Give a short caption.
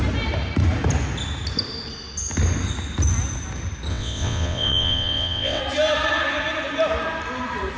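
Basketball bouncing on a wooden gym floor during play, a handful of irregular thuds.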